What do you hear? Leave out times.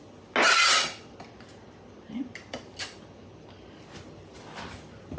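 Knife blade scraping chopped peppers off a cutting board into a pot: a few rasping scrapes.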